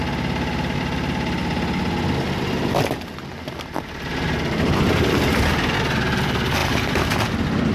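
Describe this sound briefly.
Truck engine running steadily.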